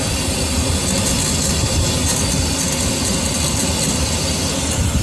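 Compressed natural gas dispenser filling a delivery truck's CNG tanks: a steady low rumble with a hiss over it as the gas flows through the hose. The fill is slowing, about 500 PSI short of full.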